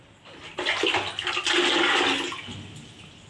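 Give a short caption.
Rice being rinsed in a metal pot: water poured in from a plastic dipper and sloshing, and the grains swished around by hand, in several spells of splashing.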